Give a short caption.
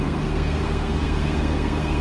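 Irish Rail 201 class diesel locomotive, its EMD 12-710 engine running with a steady low drone, as the train rolls slowly into the platform. The engine grows gradually louder as the locomotive draws near.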